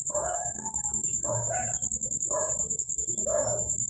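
A dog barking repeatedly, about once a second, over a steady high-pitched whine.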